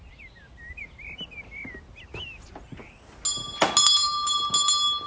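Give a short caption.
Birds chirp briefly.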